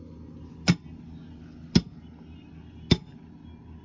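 Four hammer blows on steel, about a second apart, each a sharp clang with a brief high ring. They are typical of hammering on a tractor trolley's wheel rim to free the tyre from it.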